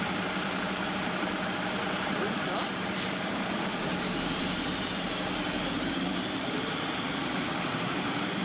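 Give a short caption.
Fire truck diesel engines running as the aerial platform truck pulls out, a dense steady engine noise throughout.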